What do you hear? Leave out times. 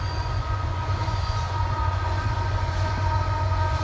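Union Pacific double-stack freight train rolling slowly past, a steady low rumble of the cars on the rails.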